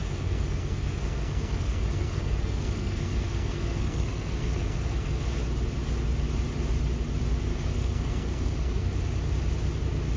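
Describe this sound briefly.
Steady, loud drone inside a truck cab driving through heavy rain: engine and tyre noise on the wet road, with rain hitting the glass and body.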